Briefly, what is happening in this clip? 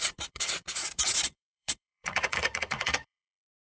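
A run of short, irregular scratchy clicks, like keys or a pen scratching, in two bursts.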